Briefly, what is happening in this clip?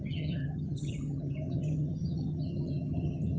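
Birds chirping and calling in short, high notes, over a steady low rumble that carries most of the sound.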